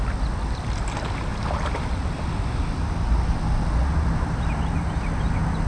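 Wind buffeting the microphone, a steady low rumble, with a few faint short ticks and rustles on top.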